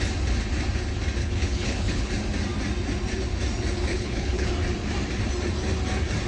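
Freight cars of a CN train rolling past: a steady rumble of steel wheels on the rails.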